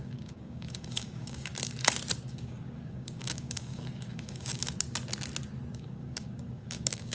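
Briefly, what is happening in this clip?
Clear plastic jewelry bag crinkling as it is handled, in a run of irregular crackles.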